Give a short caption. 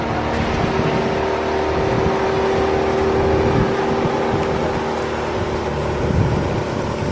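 Wind buffeting the microphone over the steady hum of a motor launch's engine.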